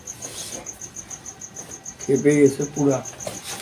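A cricket chirping steadily, a high-pitched pulse about four times a second. A person's voice cuts in briefly about two and a half seconds in.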